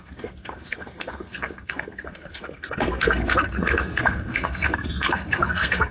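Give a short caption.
Basset hound puppies at play.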